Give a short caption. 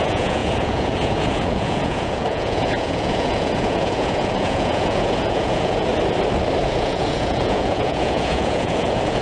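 9 hp racing kart engine running hard under load on track, heard from the kart itself as a loud, steady drone.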